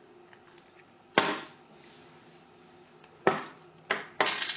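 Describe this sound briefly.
Small metal tool prying at the steel circlip on a lock cylinder's cam, making sharp metallic clicks and scrapes at irregular intervals.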